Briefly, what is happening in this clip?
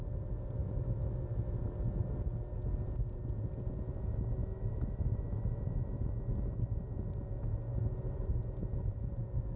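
Onewheel electric hub motor whining as the board rolls along pavement, its pitch dipping and rising with speed and sitting highest in the later part. Underneath runs a steady low rumble of tyre on asphalt and wind on the microphone.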